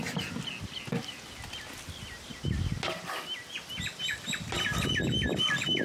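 A small bird calling a series of short, falling chirps that quicken to about seven a second midway. Beneath them are low knocks and clatter, with one sharp knock about half a second in.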